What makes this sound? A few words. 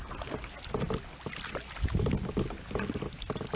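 kayak paddle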